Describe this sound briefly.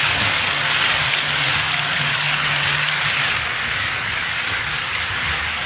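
HO scale model train running on its track.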